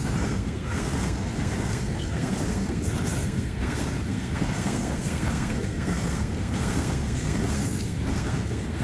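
Loaded Herzog ballast hopper cars of a freight train rolling past at close range: a steady heavy rumble of steel wheels on rail, with clatter now and then.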